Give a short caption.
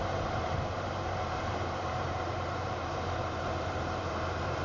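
John Deere 750C crawler dozer's diesel engine running steadily under load as it pushes snow and brush with its blade.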